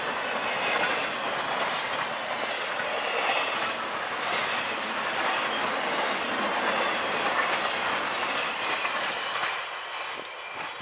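CSX intermodal freight train, truck trailers on railcars, passing through a grade crossing: a steady rolling rumble with wheels clattering over the rail joints. It fades away from about nine and a half seconds in.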